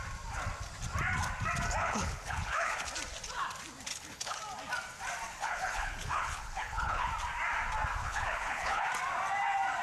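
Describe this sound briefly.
Hunting dogs barking and yelping, over the thud of running footsteps and brushing through undergrowth close to the microphone.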